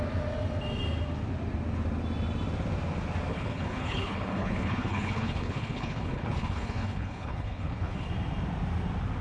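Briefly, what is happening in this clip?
Busy city street traffic: a steady rumble of engines, with several short horn toots and the voices of passers-by.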